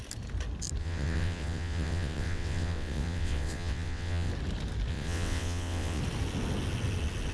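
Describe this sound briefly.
Wind buffeting the microphone and tyres rolling over a dirt trail while riding a Ghost Riot mountain bike, with scattered sharp clicks and rattles from the bike over bumps.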